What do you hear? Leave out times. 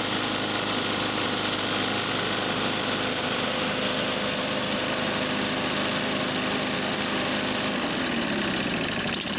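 Murray side-discharge push mower's gas engine starting: a few clicks.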